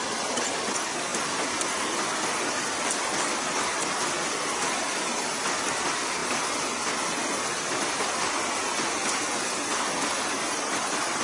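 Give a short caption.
River water rushing steadily over rocky rapids.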